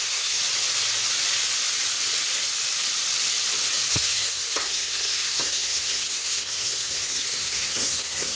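Fried onions and ginger-garlic paste sizzling steadily in hot oil in a metal pot while being stirred with a spatula. One sharp click about halfway through.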